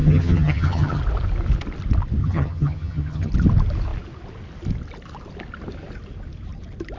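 Paddle blade dipping and pulling through seawater beside an inflatable stand-up paddleboard, with splashes and drips. A low rumble is heavy in the first half and drops away about three and a half seconds in.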